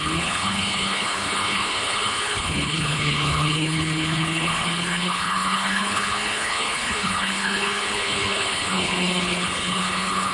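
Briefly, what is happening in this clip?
Honda NC30 (VFR400R) race bike's 400 cc V4 engine under racing load on track, heard from on board. The engine note falls and rises repeatedly.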